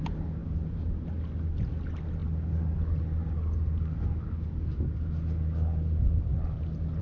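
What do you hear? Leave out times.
A boat's motor running steadily at low speed, a low even hum.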